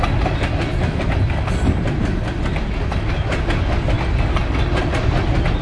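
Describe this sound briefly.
Steady rumble and clickety-clack of a long potash train's covered hopper cars rolling past, the wheels clicking continuously.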